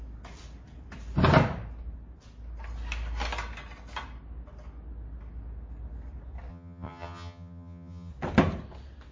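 Workshop handling noise: a sheet of plywood knocked and slid across a wooden workbench, and an electric circular saw set down on it. A loud knock comes about a second in, a scraping stretch follows, and another loud thud comes near the end.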